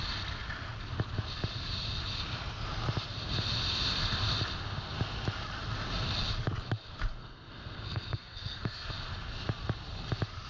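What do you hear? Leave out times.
Skis sliding and scraping over packed, groomed snow, a hiss that swells and fades, with wind buffeting the action camera's microphone as a steady low rumble. Frequent small ticks and knocks run through it.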